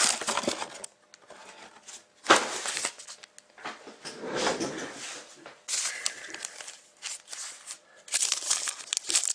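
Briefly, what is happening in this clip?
Plastic shrink wrap on a trading-card box being torn and crumpled off in a long crackling stretch.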